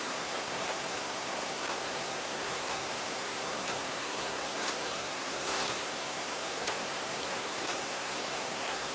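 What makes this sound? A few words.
clock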